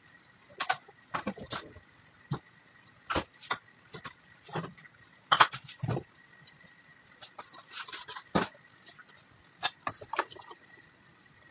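Thick oat soup boiling in an aluminium pot, with irregular thick bubbles popping and plopping at the surface. The soup is at a full boil and near done.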